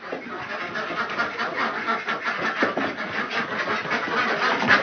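A flock of domestic ducks quacking together in a dense, continuous clamour, growing louder over the first second and then holding steady.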